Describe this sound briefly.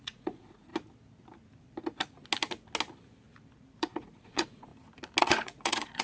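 Hard plastic toy parts clicking and tapping as an MP-10 Optimus Prime figure's Roller vehicle and trailer are handled and set down on a tabletop.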